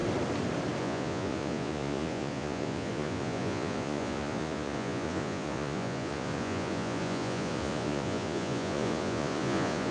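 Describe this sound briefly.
Sea surf.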